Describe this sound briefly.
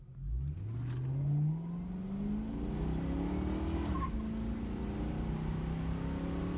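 2000 Mustang GT's 4.6-litre V8 breathing through new Thrush welded mufflers, heard from inside the cabin during a hard launch.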